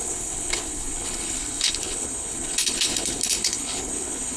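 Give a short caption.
Aluminium folding camp table being taken apart and packed: light metallic clinks and rattles of the slat tabletop and frame poles, coming in quick clusters.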